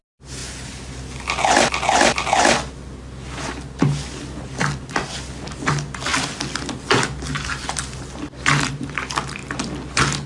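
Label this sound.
slime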